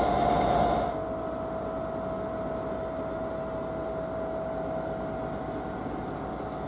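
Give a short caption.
Diesel locomotives at a station platform: a loud, steady engine note with a high whine.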